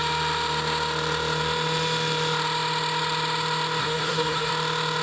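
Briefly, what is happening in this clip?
Electric RC helicopter's motor, gears and rotor whining steadily, heard from a camera on the airframe.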